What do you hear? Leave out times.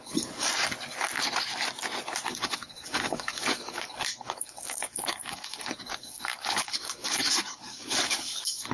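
Cardboard and clear-plastic retail box being handled and opened by hand: irregular crinkling, rustling and sharp clicks of the packaging. It comes in bursts.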